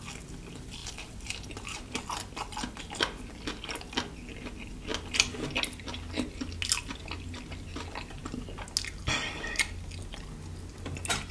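Close-miked chewing and biting of fried chicken: irregular small wet smacks and crunches of the breading as the meat is picked off the bone and eaten.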